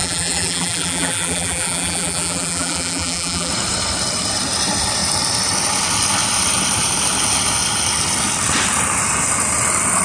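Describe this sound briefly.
Water gushing from an outdoor yard hydrant into a plastic kiddie pool, a continuous splashing rush.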